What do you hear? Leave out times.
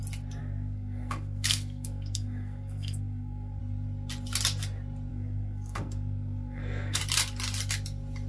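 A few short clicks and scrapes of a spoon and food being handled on a parchment-lined metal baking tray.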